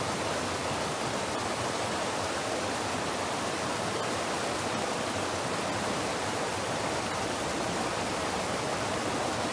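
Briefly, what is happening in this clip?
Steady rush of a small creek waterfall, water tumbling over rocks.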